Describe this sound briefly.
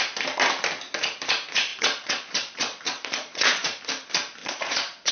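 Tarot deck being shuffled by hand.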